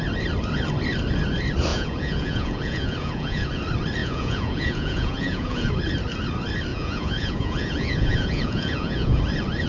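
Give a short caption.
Daiwa BG 4000 spinning reel being cranked steadily as line is retrieved: a continuous, even whir from the reel's gears and rotor.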